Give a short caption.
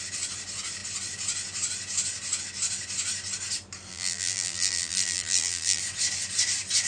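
Kitchen knife being sharpened on a whetstone: fast, steady back-and-forth strokes of the steel blade grinding on the wet stone.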